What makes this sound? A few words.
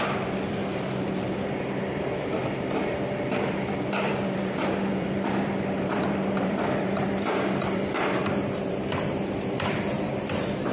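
hammer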